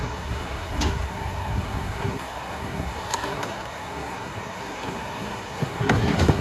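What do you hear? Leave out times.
Rear-loader garbage truck's engine idling while wheeled trash carts are tipped into its hopper: a run of clunks and bangs from the plastic carts and their lids.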